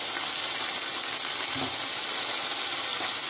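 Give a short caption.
Whole prawns sizzling steadily in hot fat in a frying pan.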